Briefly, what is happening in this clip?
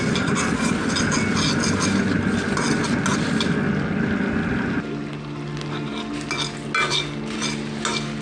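Sliced elephant apple simmering and bubbling in its sugar syrup in a pot, giving a steady hiss.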